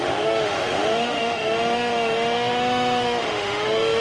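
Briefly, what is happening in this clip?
Stihl 070 two-stroke chainsaw cutting into a large tree trunk under load.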